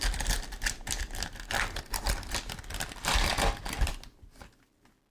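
Foil trading-card pack being torn open by gloved hands: faint crackling, crinkling and tearing of the wrapper, louder about one and a half seconds in and again around three and a half seconds in.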